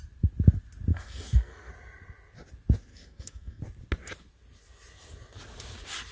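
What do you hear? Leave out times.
Handling noise from a hand-held camera.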